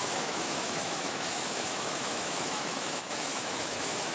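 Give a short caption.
Very heavy rain pouring down in a loud, steady hiss, with water running over a flooded street.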